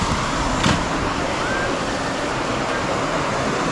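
Steady rush of flowing creek water, with a single sharp click about a second in.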